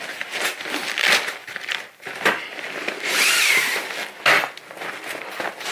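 Rustling and crinkling of a softbox's fabric carrying bag being handled and unfolded on a table, with two sharper knocks, about one and a half seconds in and about four and a half seconds in.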